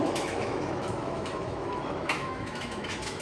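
Heavy rain falling outside a window, with many sharp ticks of raindrops striking close by.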